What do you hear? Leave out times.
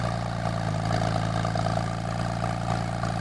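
Porsche 996 Turbo's twin-turbo 3.6-litre flat-six idling steadily through an AWE Tuning aftermarket exhaust.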